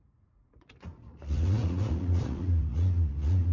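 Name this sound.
car engine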